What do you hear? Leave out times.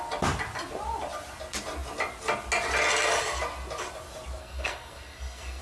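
Steel slide plate of a homemade lathe carriage worked by hand on its hand-scraped ways: metallic clicks and knocks.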